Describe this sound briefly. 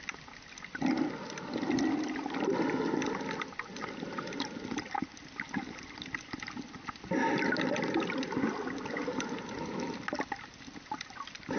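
Water heard through a submerged camera while snorkelling.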